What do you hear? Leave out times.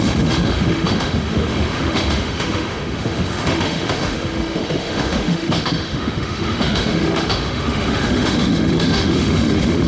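Freight train cars rolling past close by: a steady rumble of wheels on rail with rapid clickety-clack as the wheels cross rail joints, and faint metallic wheel squeal coming and going.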